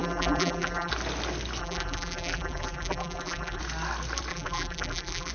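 Tomato sauce of a chicken afritada simmering in an open frying pan: a steady bubbling hiss with many small pops, over a steady low hum.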